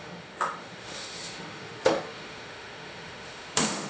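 Three sharp knocks made by hand at a gallery wall, about a second and a half apart.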